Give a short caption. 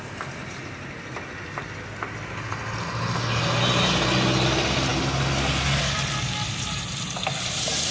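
Cleaver chopping onions on a plastic cutting board.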